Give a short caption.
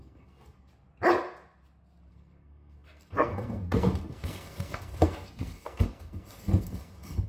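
German Shepherd barking on and off in short, loud bursts, with cardboard rustling and knocking from a shipping box between the barks.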